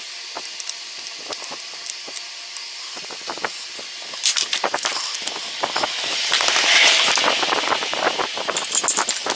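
Light metal clicks of hand tools and bolts on a Hyosung GD250N engine crankcase being taken apart. About four seconds in they become a dense run of clinks and rattles, with a brief rustling noise in the middle.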